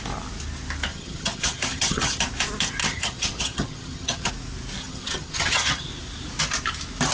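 Milk powder being shaken out of a plastic packet into a bowl: a faint, irregular run of light taps and crinkles, about three or four a second, bunching together twice near the end.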